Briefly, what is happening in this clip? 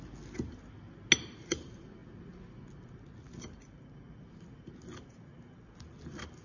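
Metal cutlery cutting into a corn cake and knocking and scraping on a ceramic plate: a run of sharp, irregular clinks.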